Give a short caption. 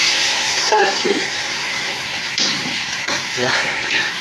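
Water hitting hot oil in a wok of leaves and flowers: a loud sizzling hiss that starts at once and slowly dies down.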